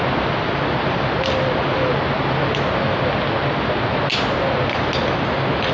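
Metal climbing hardware on a harness and lanyard clinking and clicking as it is handled: a handful of sharp ticks, with one louder clink about halfway through and a short cluster of light clicks near the end.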